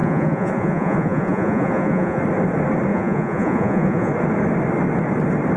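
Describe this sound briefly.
Steady rush of engine and airflow noise inside the cabin of a Boeing 777-300ER descending on approach, even in level throughout.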